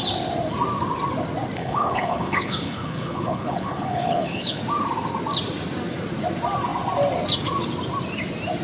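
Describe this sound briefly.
Birds singing and calling.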